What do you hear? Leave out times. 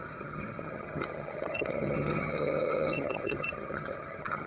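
Scuba diver breathing through a regulator underwater.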